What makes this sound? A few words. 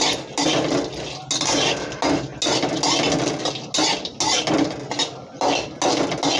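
spatula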